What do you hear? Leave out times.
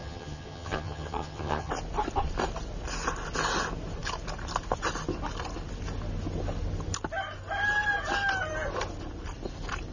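Close wet chewing and mouth smacks of a person eating rice by hand, with many short clicks.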